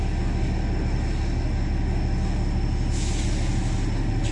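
Diesel locomotive idling at the platform, a steady low rumble, with a short hiss of released air about three seconds in.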